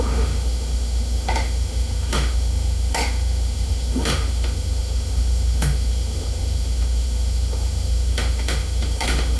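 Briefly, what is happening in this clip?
Light, irregular clicks and taps as dumplings are handled in a plastic divided food tray.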